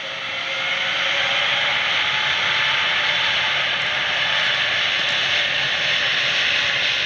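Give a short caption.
Jet airliner engines heard close by at an airport, a broad rushing noise with a faint whine.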